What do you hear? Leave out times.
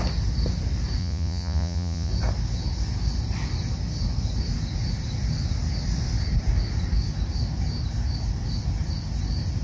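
A faint, steady, high-pitched insect trill with a regular pulsing, over low background rumble.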